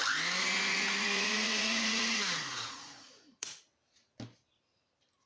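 Electric countertop blender motor switched on with a sudden start and run at steady speed for about two and a half seconds, then winding down with a falling hum. Two short clicks follow.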